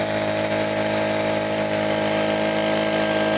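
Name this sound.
leaf blower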